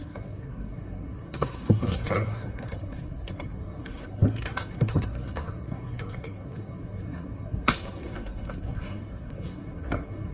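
Metal spoon clinking and tapping against a glass bowl and a steel colander as fries and macaroni are scooped into the bowl: scattered light clinks, the sharpest about seven and a half seconds in.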